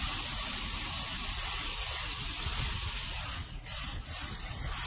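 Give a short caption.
Slow-speed dental contra-angle handpiece running with a steady hiss, spinning medicament into the root canal. It stops for a moment and starts again several times.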